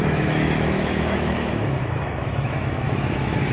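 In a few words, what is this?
vehicle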